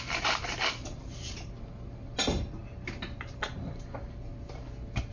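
Kitchen utensils clinking against a bowl and dishes: a quick run of light clicks in the first second and a half, then a few separate knocks, the loudest about two and a half seconds in.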